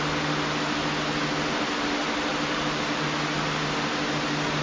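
Steady whir of the cooling fans in a row of powered-on moving-head stage lights, with a low electrical hum.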